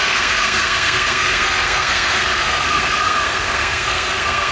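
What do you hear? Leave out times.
Drop-tower ride's lift machinery running as the loaded gondola climbs the tower.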